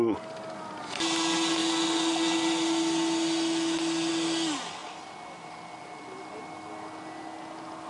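A radio-controlled model plane's electric motor running at one steady pitch with a hiss from about a second in, then winding down and stopping a little before five seconds; after that only a faint low hum.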